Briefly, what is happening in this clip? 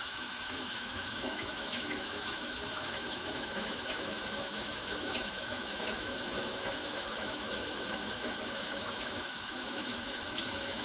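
Kitchen faucet running steadily into a stainless steel sink as wild onions are rinsed under the stream, with a few faint ticks.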